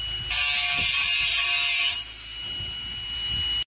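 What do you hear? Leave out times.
Handheld angle grinder cutting steel: two long spells of loud grinding as the disc bites into the metal, with the motor whining steadily between them.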